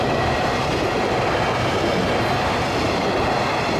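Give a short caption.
JR Freight EF210 electric locomotive and its long train of container wagons passing close by at speed, a loud steady rush with wheels clattering over the rail joints.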